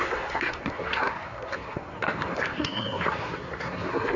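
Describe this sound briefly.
Kayak paddle strokes: the paddle blades dipping and pulling through calm water.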